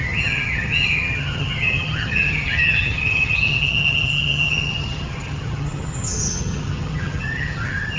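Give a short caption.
Birds calling: many short, overlapping chirps and calls, some sliding down in pitch.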